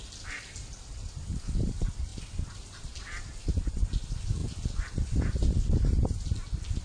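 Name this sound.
duck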